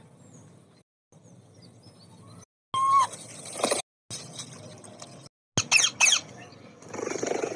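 Parrot squawks and calls in short pieces that break off into sudden silences, with two loud, sharp calls about five and a half seconds in.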